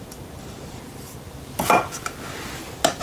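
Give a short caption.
Plastic cup and flat plastic scraper handled against a wet-painted canvas: soft rustling and plastic scraping.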